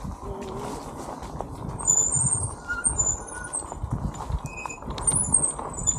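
Electric mobility scooter driving over a rough dirt and sand trail, its wheels and body thumping and rattling unevenly over the bumps.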